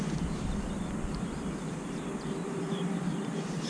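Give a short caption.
Outdoor background noise.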